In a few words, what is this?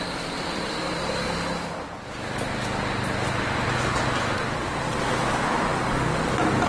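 traffic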